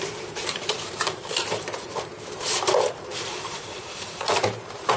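Cardboard packaging being handled: an inner box sliding out of its outer sleeve, with scattered light taps, clicks and short scrapes.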